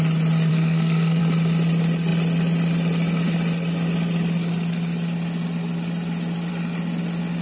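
Electric mixer motor running steadily with a constant low hum, beating the egg and garlic mix for mayonnaise.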